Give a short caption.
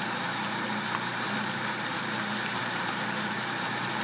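Atlas metal lathe running steadily under power while boring out a part.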